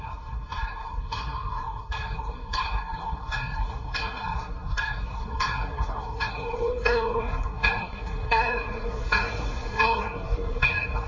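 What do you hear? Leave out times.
East Broad Top narrow-gauge steam train rolling slowly past.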